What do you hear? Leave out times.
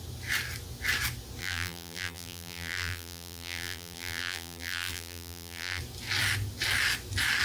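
Pearl Flexi double-edge safety razor with a Gillette Winner Stainless blade cutting two days' lathered stubble on the neck and jaw.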